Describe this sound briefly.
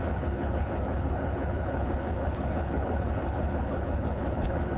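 GE C44AC (AC4400CW) locomotive's diesel engine running steadily under power, a loud, even low hum with no change in pitch.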